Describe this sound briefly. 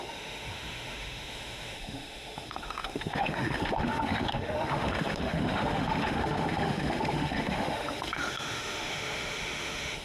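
Scuba diver breathing through a regulator, heard underwater: long gurgling rushes of exhaled bubbles alternate with quieter inhalations, about three full breaths.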